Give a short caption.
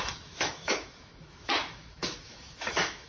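A small child's shoes stepping and stomping on a tile floor.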